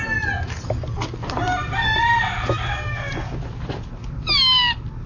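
Rooster crowing: long drawn-out calls near the start and about two seconds in, and a loud call that falls in pitch near the end.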